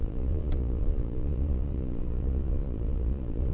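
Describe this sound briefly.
In-cabin sound of a 1990s Honda Civic hatchback on the move: its four-cylinder engine runs under a dense road rumble, rising in pitch as it pulls through a gear, with scattered small rattles and clicks from the loose, worn interior.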